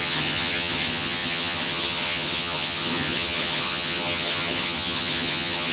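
Groundnut (peanut) processing machine running, a steady loud hiss with a faint low hum beneath.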